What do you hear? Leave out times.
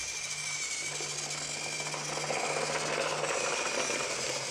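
Battery-powered Trackmaster toy trains running on plastic track: a steady whirring hiss of small motors and rattling wheels.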